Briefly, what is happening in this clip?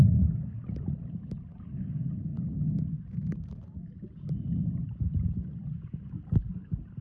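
Muffled low rumble and sloshing of water moving around a camera held just under the sea surface, swelling and fading, with scattered small clicks and knocks.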